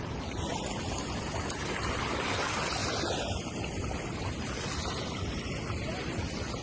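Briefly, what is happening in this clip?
Wind rumbling on the microphone over the steady wash of small waves on a sandy beach.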